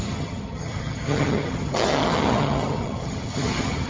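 A loud thud about halfway through that dies away over a second or so, over a steady low hum.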